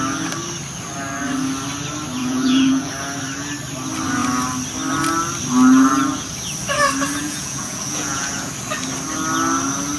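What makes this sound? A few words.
animal calls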